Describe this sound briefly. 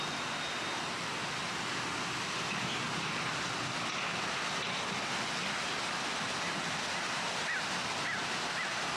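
Gentle breeze rustling tree foliage and fallen leaves, an even steady hiss, with a few faint short bird calls here and there.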